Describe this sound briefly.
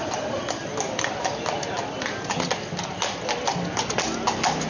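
A horse's hooves clip-clopping on the asphalt as it walks past pulling a carriage, among crowd voices.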